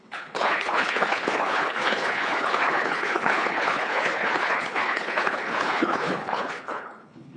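Audience applauding. The applause starts sharply about half a second in, holds steady and loud, then dies away near the end.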